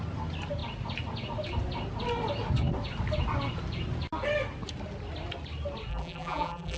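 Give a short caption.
Chickens clucking.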